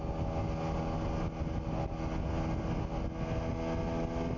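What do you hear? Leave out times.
Small sport motorcycle's engine running steadily at cruising speed, with heavy wind rush on the handlebar-mounted camera.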